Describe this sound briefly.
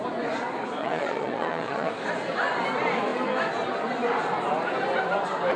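Indistinct crowd chatter: many people talking at once.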